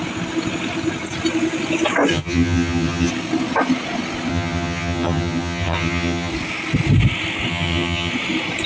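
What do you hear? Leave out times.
Metal workshop ambience: a steady machine hum under scattered metallic clicks and knocks from hand work on steel plate.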